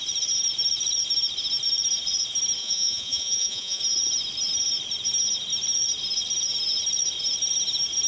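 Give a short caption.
Insects chirping in a dense, unbroken chorus: two high-pitched layers of rapid trilling that hold steady throughout.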